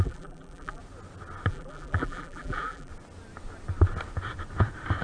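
Irregular thumps and rustles at a helmet-mounted camera over a low wind rumble, as a paraglider wing is pulled up overhead for launch.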